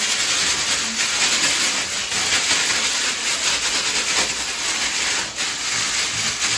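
Kitchen tap running steadily into a stainless steel sink while raw chicken is handled over it.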